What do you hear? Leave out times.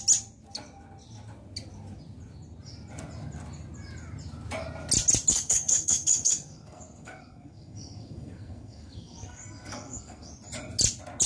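Velvet-fronted nuthatch calling.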